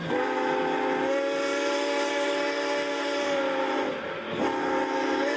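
Steam whistle of narrow-gauge 2-8-2 steam locomotive D&RGW K-27 No. 464, sounding several notes at once: one long blast followed by a shorter one, over the rumble of the moving train.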